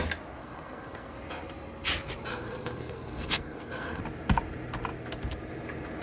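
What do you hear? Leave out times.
Computer keyboard keys being pressed in scattered, irregular clicks.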